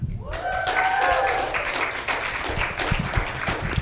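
Audience applauding to welcome a guest onto the stage, a steady patter of many hands clapping, with a voice briefly calling out about a second in.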